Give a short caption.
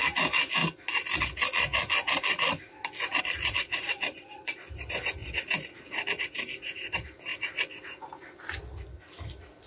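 Stick-welding arc on a steel pipe.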